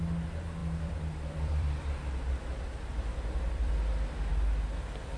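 Low rumble with a faint steady hum and no speech, swelling slightly twice.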